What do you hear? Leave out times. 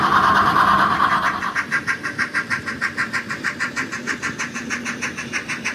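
Model 4-4-0 steam locomotive running along the layout's track with its train of passenger cars.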